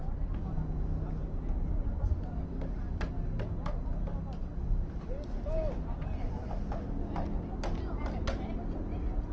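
Distant voices of players and people on the sideline over a low steady outdoor rumble, with a few short sharp sounds scattered through.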